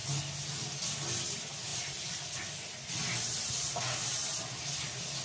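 Tap water running into a kitchen sink while dishes are washed by hand, with a few light clinks of dishes, the sharpest about four seconds in and again near the end.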